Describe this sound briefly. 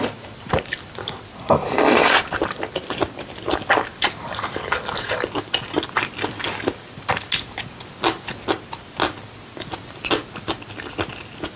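Close-miked mouth sounds of a person eating spicy seafood jjambbong ramen.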